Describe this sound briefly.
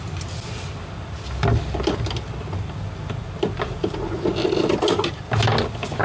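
Handling noise from a trim router with a plastic mesh screen being fitted round its base: irregular rustles, clicks and knocks while the motor stays off.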